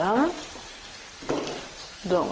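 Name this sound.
saucepan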